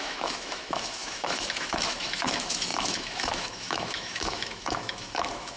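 Footsteps of several people walking in at a steady pace, sharp knocks about two a second.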